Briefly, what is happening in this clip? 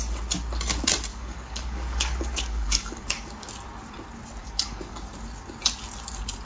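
Close-miked mouth sounds of someone eating small sauced roasted chicks.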